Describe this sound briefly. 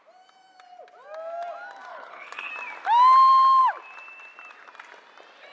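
Cheerleading squad shouting a rhythmic cheer in unison, ending in a few very loud shouts. After a brief lull come several high-pitched held yells, one loud and long.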